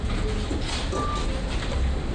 sparkasse / savings bank urbahnstr. - entrance area, cash machines
17.02.2009 12:30 Sparkasse Urbahnstr., Schalterraum, Geldautomaten / savings bank, entrance area, cash machines